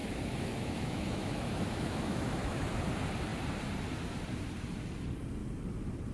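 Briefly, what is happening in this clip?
Ocean surf breaking and washing up a beach, a steady rushing noise.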